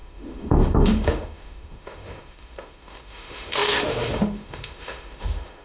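Two heavy thuds about half a second in, then a scraping rustle as a person rises from a chair, followed by a few soft footsteps.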